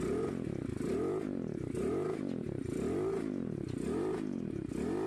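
Rusi Sigma 250 motorcycle engine revved in quick repeated blips, about six, roughly one a second, the pitch rising and falling with each. It exhales through an SC Project-style slip-on muffler fitted with a dB killer and resonator, which the owner credits with the bass sound.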